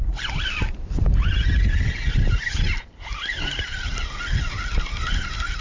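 Spinning reel being cranked to wind in fishing line, its gears giving a wavering whine that rises and falls with the turning of the handle and pauses briefly twice, with wind buffeting the microphone underneath.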